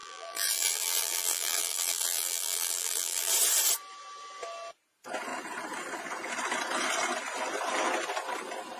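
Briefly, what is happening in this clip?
Scissors snipping a few times.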